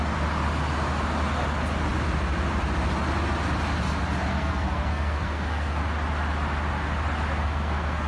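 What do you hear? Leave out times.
Steady road traffic noise from cars on a wide city road: a constant wash of tyre and engine sound with a low rumble underneath, and no single vehicle standing out.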